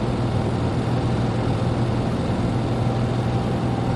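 Steady low hum of a running engine, unchanging.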